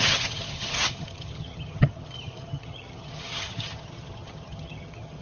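Outdoor ambience with short bursts of rustling, a single sharp click about one and a half seconds in, and faint high chirps in the background.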